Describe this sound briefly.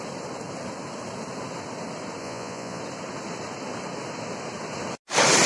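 Ocean surf washing over a shallow beach: a steady, even rush of breaking waves and foam.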